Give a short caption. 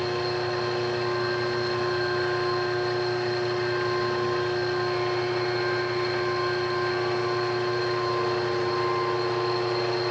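Belt-driven horizontal cutting frame on an MDF rose engine lathe, its small drive motor and spinning cutter switched on and running at a steady, unchanging pitch with a high whine.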